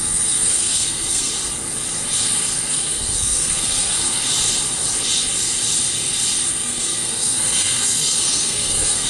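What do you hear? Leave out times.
Embraer KC-390's twin turbofan jet engines running with a steady noise and a constant high whine.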